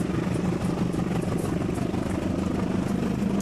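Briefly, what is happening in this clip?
CC 203 diesel-electric locomotive's engine working hard as it pulls away from a station and approaches, growing steadily louder while pouring out thick black smoke.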